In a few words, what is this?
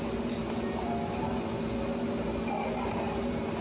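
machine hum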